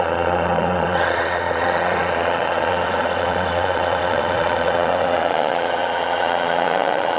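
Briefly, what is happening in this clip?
Steady vehicle noise from model construction machines.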